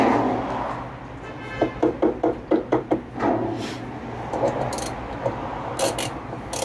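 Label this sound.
ratchet wrench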